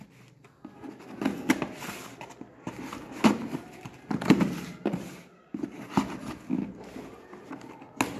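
Box cutter slitting the packing tape on a cardboard parcel, with irregular scrapes, rustling and light knocks as the box is held and turned.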